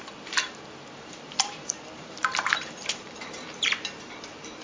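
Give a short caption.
Budgies bathing: a string of short water splashes and drips mixed with brief high chirps.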